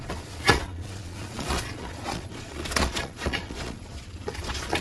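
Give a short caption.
Handling noise from old rusty fans being uncovered and moved: a woven plastic sack crackles and rustles as it is pulled off, with irregular knocks and clanks from the wire fan guards and stands.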